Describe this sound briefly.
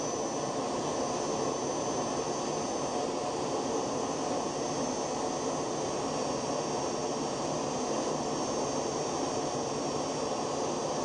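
3D-printed model gas turbine (jet engine) running steadily, a rushing hiss with a thin high turbine whine.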